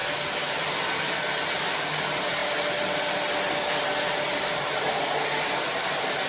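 Model trains running on the layout's track: a steady rolling rumble and motor hum that grows louder as a model diesel locomotive and its freight cars approach and pass close by, loudest about five seconds in.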